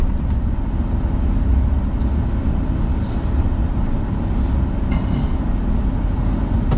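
A truck driving slowly, heard from inside the cab as a steady low road and engine rumble.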